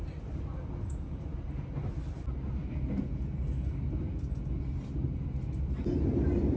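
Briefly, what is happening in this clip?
Passenger train running along the rails, heard from inside the carriage as a steady low rumble.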